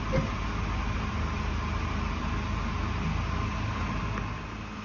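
Stratasys Objet260 Connex3 3D printer standing powered but idle, its fans and internal machinery giving a steady hum and hiss. A light click comes about half a second in, and the noise drops a little shortly before the end.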